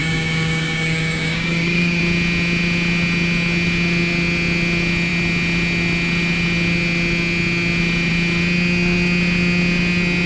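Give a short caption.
Electric motor and propeller of a Slowstick RC plane running steadily in flight, picked up by the onboard camera's microphone.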